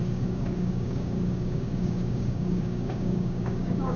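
Sugar, sulfuric acid and potassium chlorate reaction burning in a frying pan, hissing steadily like food frying, with a few faint crackles. Under it runs the steady drone of the lab fume hood's fan.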